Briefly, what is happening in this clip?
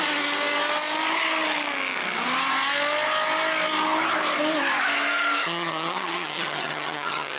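Drift cars' engines revving hard, rising and falling in pitch as they slide sideways through a corner, with tyres screeching. Loud and continuous, with several engines heard one after another.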